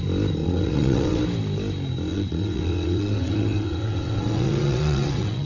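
Dirt bike engine revving up and down in repeated surges as it climbs a rutted mud slope, over a steadier, lower engine note running underneath.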